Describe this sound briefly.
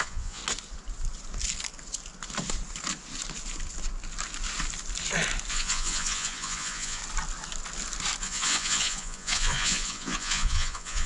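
Split firewood knocking and clattering as pieces are handled and stacked into a bamboo basket, with sharp wooden clicks.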